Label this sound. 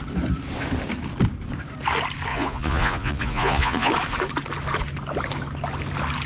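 fish splashing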